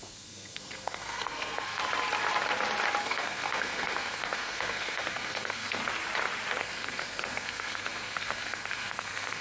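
Theatre audience applauding, swelling up about half a second in and then going on steadily, with single claps standing out in the crowd noise.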